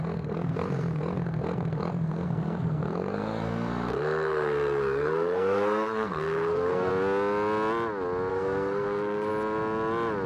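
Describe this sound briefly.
Stock Suzuki Raider R150's single-cylinder four-stroke engine running hard at speed under a rush of noise, its pitch wavering.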